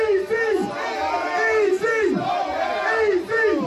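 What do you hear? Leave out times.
Club crowd shouting a chant together, the same short shout falling in pitch repeated over and over.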